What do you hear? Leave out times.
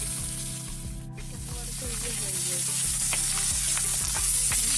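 Rui (rohu) fish head pieces sizzling as they fry in hot oil in a metal wok, with the metal spatula scraping and clicking against the pan as they are turned.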